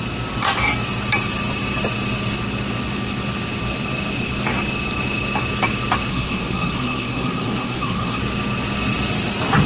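Steady shop hum with a few short, sharp clinks and taps, as of metal parts being handled: two about a second apart near the start and a few lighter ones midway.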